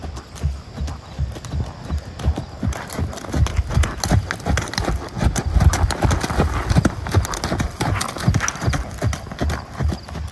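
Hoofbeats of a ridden horse moving briskly over the sand footing of a riding arena, a run of repeated strikes in a steady rhythm, with one sharper, louder knock about four seconds in.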